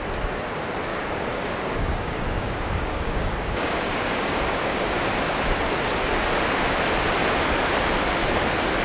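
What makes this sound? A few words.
ocean surf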